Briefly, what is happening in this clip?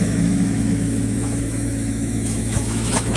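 New Holland Kobelco E50.2 mini excavator's diesel engine running steadily under hydraulic load, its note swelling and easing several times as the boom and ditch-cleaning bucket lift silt and reeds.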